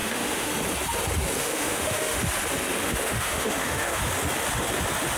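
Robot vacuum cleaners (iRobot Roombas and a eufy) running, a steady rushing hiss, with wind rumbling on the microphone.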